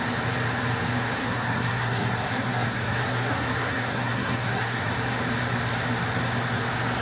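Steady hum and rush of air from a small blower fan running at an even speed, with a few steady low tones under it.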